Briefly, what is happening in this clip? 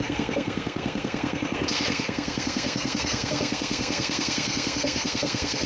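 Engine-driven circular sawmill blade ripping through a coconut trunk, the engine running steadily under load beneath a dense ticking rattle. A high hissing cutting noise fades and returns several times as the feed into the blade varies.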